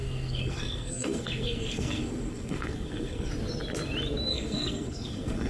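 Small songbirds chirping and twittering in short high phrases, over slow footsteps on a tarmac lane, about one step every two-thirds of a second. One sharp, much louder knock comes about a second in.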